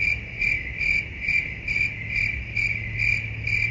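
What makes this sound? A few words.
cricket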